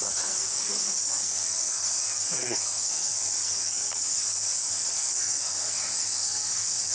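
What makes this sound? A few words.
insects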